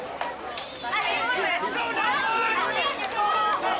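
Several people talking at once, the words indistinct.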